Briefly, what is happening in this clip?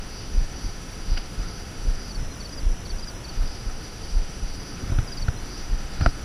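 Outdoor wind and handling noise on a head-mounted action camera: irregular low thumps, with a faint, evenly repeating high ticking over a steady high tone.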